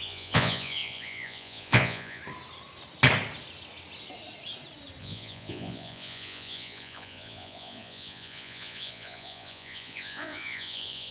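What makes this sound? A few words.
wood knocking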